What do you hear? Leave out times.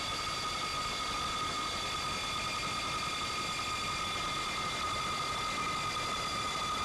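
Reciprocating saw with a 9-inch Milwaukee Torch Nitrus Carbide blade cutting through quarter-inch-thick steel pipe: the motor runs and the blade rasps through the metal steadily, with high ringing tones over the rasp.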